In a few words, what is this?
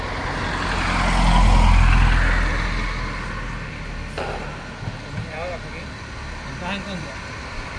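vehicle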